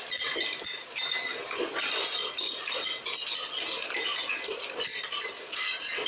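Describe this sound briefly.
Forks and spoons clinking and scraping on plates and bowls as people eat at a table, a busy run of small clinks.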